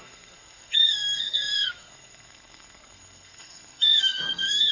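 Red-tailed hawk screaming for food: two calls about three seconds apart, each a high, steady scream about a second long that drops in pitch at its end.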